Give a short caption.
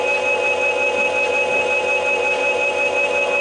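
Brushless electric hub motor spinning freely with no load under controller power, 36 V in boost mode: a steady electric whine with several high tones and a slight fast pulsing.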